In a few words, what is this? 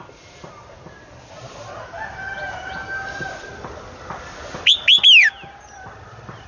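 bulbul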